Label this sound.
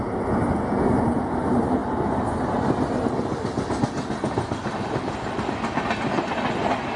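passenger train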